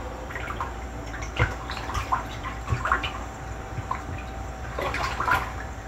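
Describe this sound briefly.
Wooden spoon stirring an oil-and-ethanol mixture in a plastic bucket: faint sloshing and dripping of the liquid, with a few light knocks and splashes scattered through.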